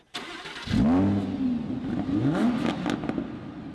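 A car engine revving: a loud rev about a second in, a second rev about halfway through, then the engine sound fades away.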